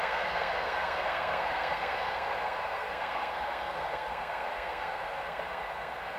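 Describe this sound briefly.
Freight train behind a 2M62K diesel locomotive rolling away over the rails, its wheel and rail noise fading steadily as the wagons move off into the distance.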